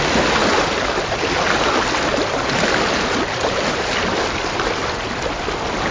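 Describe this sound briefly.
Sea water sloshing and splashing in a continuous wash, with small irregular swells and no breaks.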